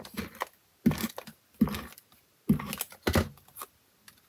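Hands handling cardstock on a tabletop: about five short taps and knocks a second or so apart with light paper rustle between, as a paper panel is layered onto a card base; the tapping stops about a second before the end.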